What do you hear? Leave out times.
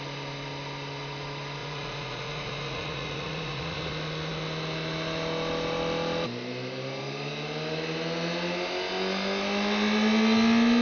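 Honda CBR Fireblade's inline-four engine pulling through the gears on a break-in ride.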